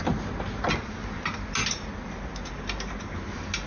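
Scattered small clicks and ticks of a screwdriver undoing a screw in the end bracket of a cupboard bar, with one sharper click a little under two seconds in.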